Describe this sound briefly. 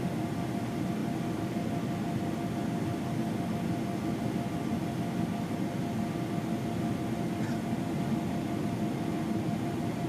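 Steady cabin drone of a Boeing 777-300ER in flight, heard from inside the passenger cabin: the GE90 jet engines and the airflow along the fuselage, a constant low rushing noise with a faint steady hum above it.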